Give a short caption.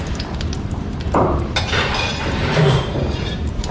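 A metal spoon clinking and knocking against a steel tin and a wide metal pan while coconut oil is spooned into the pan: irregular clinks and taps over a steady background hiss.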